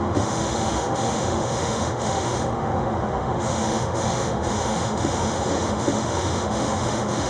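Gravity-feed spray gun hissing as it sprays a colour coat onto a guitar body, in a run of short passes with a pause of about a second near the middle, over a steady background rush.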